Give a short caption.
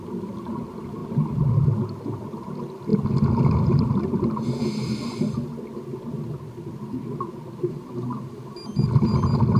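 Scuba diver breathing through a regulator underwater.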